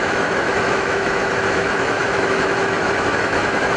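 Steady drone of aircraft engines and rushing air heard from inside an aircraft flying in formation, with a faint steady hum and no change in pitch.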